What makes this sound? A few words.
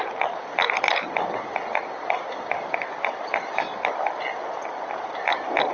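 taps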